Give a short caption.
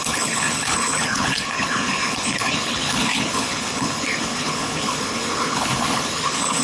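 Small metal tool accessories clicking and knocking as they are worked into and out of a nylon sheath's pockets, with scattered sharp clicks.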